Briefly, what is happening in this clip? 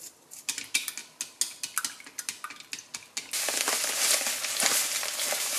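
Kitchen prep clatter: a chef's knife knocking on a wooden cutting board as fish fillets are cut, an egg cracked into a glass bowl, and chopsticks clinking and scraping in the glass bowl as the egg is beaten and fish pieces are dipped. The knocks and clinks come unevenly, with a few louder, busier stretches of scraping and stirring.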